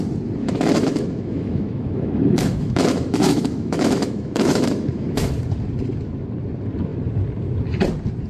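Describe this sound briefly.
Daylight aerial fireworks shells bursting in rapid runs of sharp bangs over a continuous low rumble.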